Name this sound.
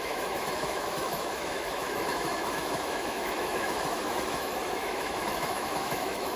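passenger train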